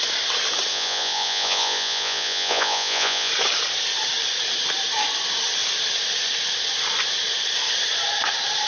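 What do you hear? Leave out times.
Steady forest-floor ambience: a continuous high-pitched insect drone over an even hiss, with a few faint clicks.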